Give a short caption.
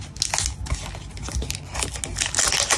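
Foil booster pack of FIFA 365 trading cards being torn open by hand.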